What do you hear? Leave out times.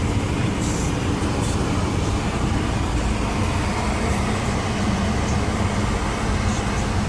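Steady low hum of a Volvo V60 D5's 2.4-litre five-cylinder diesel idling, heard from inside the cabin.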